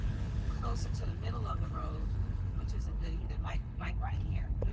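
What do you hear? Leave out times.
Steady engine and road rumble inside the cabin of a van on the move, with a voice talking over it.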